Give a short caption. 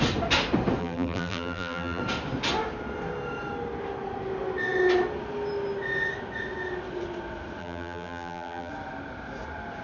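JR East 209 series 2100-subseries electric train running, heard from inside the car.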